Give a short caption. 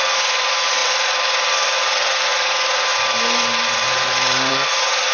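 Home-movie film projector running: a steady mechanical whirr with a few constant tones over it.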